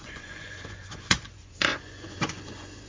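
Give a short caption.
Scattered clicks and light knocks, about seven, of a chainsaw's plastic recoil-starter housing being lifted off and turned over by hand, with a steady low hum underneath.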